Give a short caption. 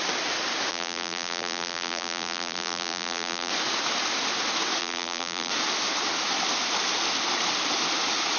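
Small waterfall and shallow rocky stream running, a steady rush of water.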